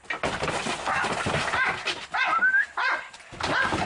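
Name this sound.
dog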